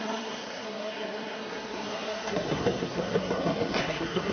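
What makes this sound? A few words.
boat engine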